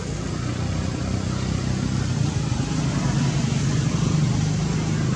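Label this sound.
traffic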